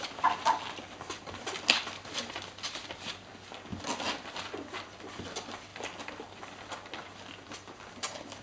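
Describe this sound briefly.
A litter of two-week-old Cardigan Welsh Corgi puppies nursing from their mother: many small wet sucking and smacking clicks.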